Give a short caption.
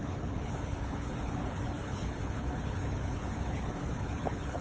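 Steady low rumble of vehicle engines and street traffic, unbroken for the whole stretch, with a faint steady hum.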